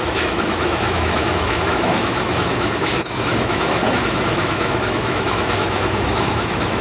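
Steady low background rumble with faint bird chirps, and a single metallic tool clink about three seconds in.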